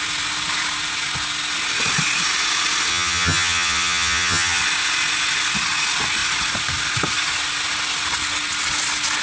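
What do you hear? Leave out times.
Vacuum cleaner running steadily while vacuuming a car's interior.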